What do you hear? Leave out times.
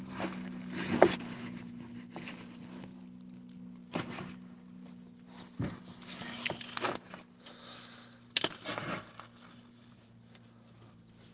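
Hand tools working on a driveshaft's M10 spline bolts: a spline bit on a long extension is tapped in and turned, giving scraping and rubbing with several sharp metal clicks and knocks.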